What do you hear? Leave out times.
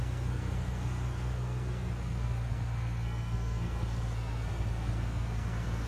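Light aircraft's piston engine and propeller droning steadily inside the cockpit on final approach to landing, the pitch stepping slightly a few times as power changes.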